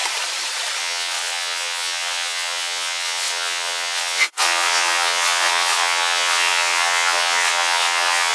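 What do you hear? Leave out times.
Small stream of water running steadily.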